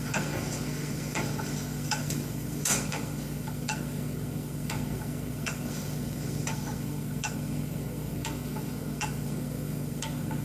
Sound effects > Objects / House appliances
Grandmother clock - family heirloom. Ticking, then full Westminster chimes, then strikes 12. Original field recording with no adjustments. Top casing was off the clock so you can also hear some of the gears and fly-wheel clicking.